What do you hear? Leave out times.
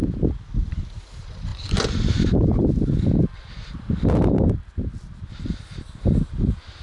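Wind buffeting and handling rumble on a handheld camera's microphone, coming and going in uneven gusts.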